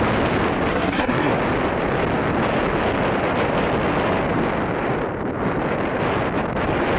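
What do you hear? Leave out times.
Strong, steady wind of a ground blizzard buffeting the microphone with a continuous rushing noise.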